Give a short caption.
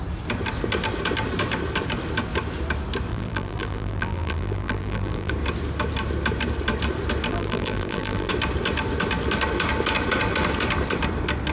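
Freshly rebuilt Honda Dash crankshaft, pressed together with a new Yoko connecting rod, spun by hand in a truing stand, giving a fast, even ticking while it turns.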